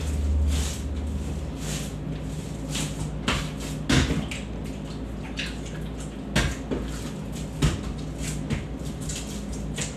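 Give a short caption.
Hands kneading roti dough on a kitchen countertop: irregular soft knocks and slaps as the dough is pressed and turned.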